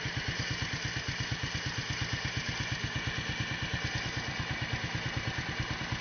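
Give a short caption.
An engine idling steadily.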